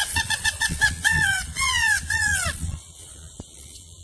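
A man imitating a bird by mouth with goose-like honking calls: a quick run of short notes, about six a second, then three longer calls that fall in pitch, stopping about three seconds in.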